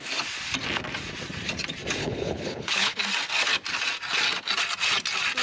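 Old pruning saw on the end of a long wooden pole sawing back and forth through packed snow on a roof edge, in repeated scraping strokes, cutting the overhang loose so that chunks break off.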